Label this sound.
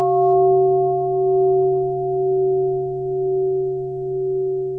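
bell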